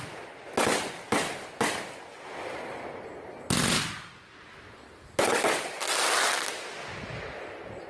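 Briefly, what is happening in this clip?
Consumer aerial fireworks bursting overhead: dozens of sharp bangs, some single and some in rapid clusters, each trailed by a fading crackle and hiss.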